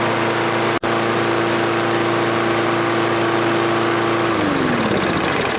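Craftsman 6.25 hp lawnmower engine running steadily at its newly adjusted idle speed, then shut off about four and a half seconds in, its note falling as it winds down to a stop. The sound cuts out for a split second about a second in.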